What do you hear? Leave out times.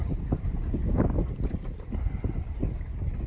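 Wind buffeting the microphone on a boat at sea: a loud, uneven low rumble that surges and eases in gusts.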